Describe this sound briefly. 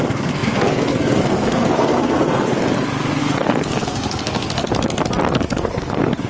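Motorcycle engine running steadily under way, mixed with wind rushing over the microphone.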